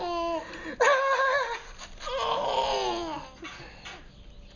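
A man and a toddler laughing together in three bouts, the last one trailing off and falling in pitch, then a quieter moment near the end.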